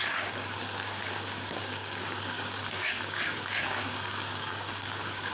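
Tomato-and-egg stew sizzling steadily in a saucepan while a spoon scrapes blended garden egg paste into it, with a few short scraping strokes and one sharp click about one and a half seconds in.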